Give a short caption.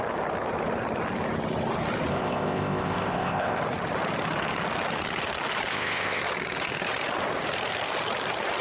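Wind rushing over the microphone of a moving vehicle, steady throughout, with motorcycle engines running underneath.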